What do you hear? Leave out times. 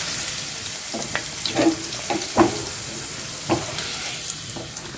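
Diced potatoes sizzling as they fry in hot mustard oil, with a wooden spatula knocking and scraping against the pan as the pieces are stirred and lifted out.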